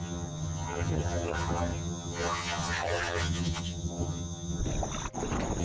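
Splash and slosh of water as a striped bass is let go by hand into shallow river water, loudest about two and a half seconds in.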